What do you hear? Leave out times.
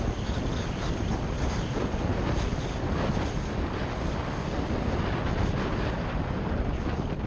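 Wind buffeting the microphone in a steady loud rush, with vehicle road noise underneath.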